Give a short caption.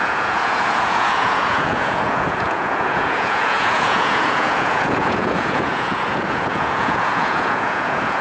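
Gulfstream G-IV's twin Rolls-Royce Tay turbofans: steady jet noise as the business jet rolls out after landing and taxis.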